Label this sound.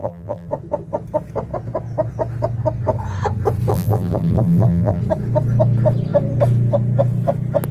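chicken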